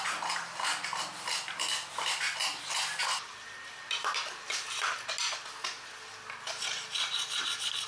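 Coconut palm leaf strips being scraped and split with knives by hand: rapid, irregular scrapes and clicks with leaves rustling. A low steady hum runs underneath and stops near the end.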